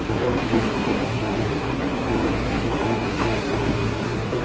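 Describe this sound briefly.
New York City subway train running, a loud steady rumble of wheels on track.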